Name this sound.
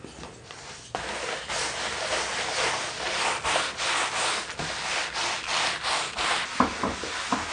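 applicator pad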